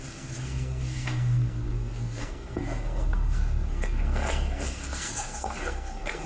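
Cardboard box being handled and opened by hand: scraping and rubbing of cardboard with several sharp clicks and taps as the end flap is worked open. A steady low hum runs underneath.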